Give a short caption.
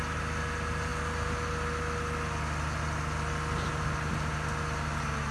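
Diesel engine of a hook-lift truck running while its hydraulic arm pulls a loaded deck up onto the truck.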